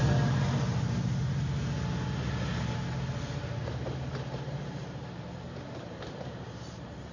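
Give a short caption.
GO Transit diesel commuter train approaching and passing.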